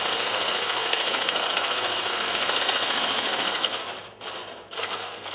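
Electric hand mixer with a wire whisk beating eggs in a bowl: a steady motor whir that drops off about four seconds in, followed by two short bursts before it stops near the end.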